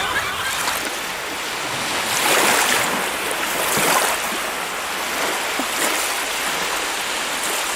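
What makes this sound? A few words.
sea waves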